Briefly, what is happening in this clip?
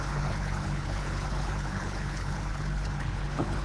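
Yamaha 115 hp outboard motor running steadily at trolling speed, a constant low hum with water rushing past the hull and wind.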